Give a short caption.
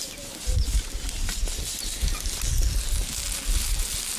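Chicken sizzling and crackling in a wire grill basket over an open fire, a fine hiss with many small pops, over gusts of wind rumbling on the microphone.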